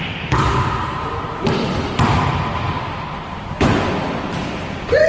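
Rubber wallyball being hit by hands and rebounding off the court walls: about five sharp smacks, each ringing on in the hard-walled racquetball court. A brief shout comes near the end.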